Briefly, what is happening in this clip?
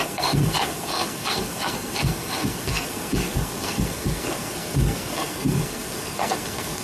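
Small brass fitting being screwed by hand into freshly tapped, tapered 1/8-inch pipe threads in a black iron tee.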